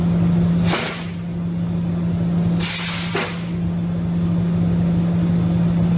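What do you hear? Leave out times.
Pneumatic industrial vibrator bolted to a stainless steel bin, running with a steady hum and constant air hiss.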